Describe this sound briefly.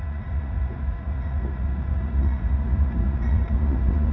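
CSX diesel freight locomotive approaching, its engine rumble and the train's rolling noise growing louder, with two horn blasts.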